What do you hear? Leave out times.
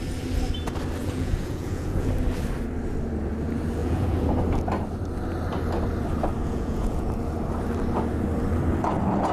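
Caterpillar 320D hydraulic excavator's diesel engine running steadily under load, while its bucket scrapes and knocks against a steep earth-and-rock slope.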